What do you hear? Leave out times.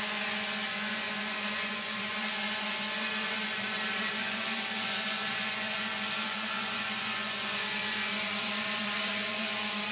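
Small quadcopter drone's electric motors and propellers running steadily in flight: a constant hum with higher whining tones layered above it.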